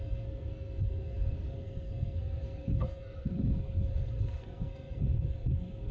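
Wind buffeting the microphone in irregular low thumps, over a steady hum from the bass boat's electric trolling motor. Two sharp clicks, about three seconds in and near the end.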